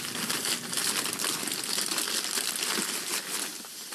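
Plastic marshmallow bag crinkling and rustling in irregular crackles as it is handled, dying down near the end.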